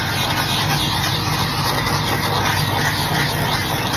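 Steady background hiss with a faint low hum, room tone with no distinct events.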